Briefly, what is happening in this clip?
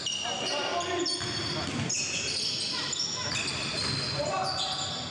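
Live sound of an indoor basketball game: a basketball bouncing on a hardwood court, with players' shouts and calls echoing in the gymnasium.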